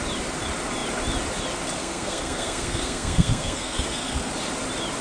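A bird calling over and over in short, falling chirps, about three a second, over a steady outdoor hiss, with a few low thumps about three seconds in.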